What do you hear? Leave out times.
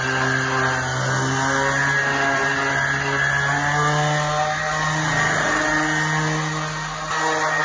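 Electric random orbital sander running on softwood timber, sanding a batten down flush; its steady whine creeps up a little in pitch.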